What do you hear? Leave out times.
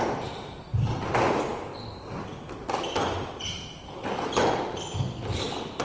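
Squash rally: sharp racket strikes and the ball smacking off the court walls in a quick irregular series, with sneakers squeaking on the hardwood floor between shots.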